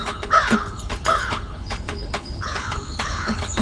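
Crows cawing, a series of harsh caws about every half second to a second, with thin high bird chirps near the end.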